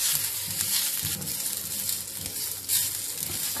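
Sliced onions with garlic and ginger sizzling in oil in a black kadhai, being roasted until browned, while a spatula stirs and scrapes them against the pan in repeated strokes.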